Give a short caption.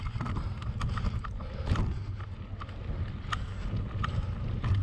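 Bicycle being ridden fast over rough ground: heavy wind buffeting on the microphone and a steady rumble, with frequent short rattles and clicks from the bike.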